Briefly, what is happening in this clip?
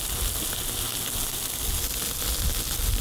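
Ribeye steaks sizzling steadily on a cast iron grill grate over hot charcoal, with scattered small pops.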